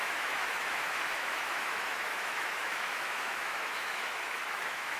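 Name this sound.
applause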